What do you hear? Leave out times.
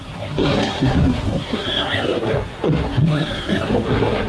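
Sea water slapping and sloshing against the hull of a small boat, with uneven low thumps and wind buffeting the microphone.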